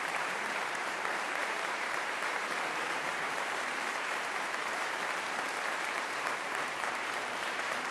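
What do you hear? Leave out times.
Audience applauding in a concert hall.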